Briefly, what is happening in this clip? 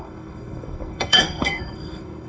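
A metal spoon against a ceramic plate, giving a few scattered light clinks and scrapes.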